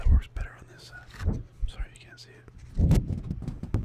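Close-miked whispering over the handling of a sheet of white paper, with low thumps and a louder rustle of the paper about three seconds in.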